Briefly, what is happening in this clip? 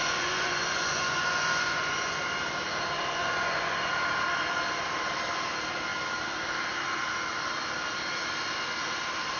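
Flight-line machinery running: a steady high whine over a rushing hiss, from aircraft and ground support equipment on the ramp.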